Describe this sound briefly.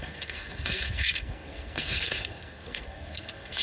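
Hand-sanding car bodywork: a blue sanding pad rubbed over the edge of a wheel arch in scratchy strokes.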